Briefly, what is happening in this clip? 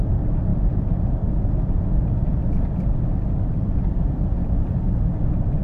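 Steady low drone of a semi truck's engine and road noise heard inside the cab while cruising on the highway.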